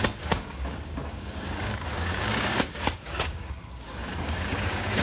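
A competition pulling tractor's engine running hard on the track, a deep steady rumble. Sharp bangs come in small clusters: twice just after the start, three times around the middle, and three more near the end.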